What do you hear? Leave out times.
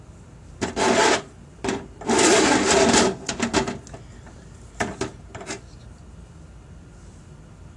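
Plastic wrestling action figures handled in a toy ring.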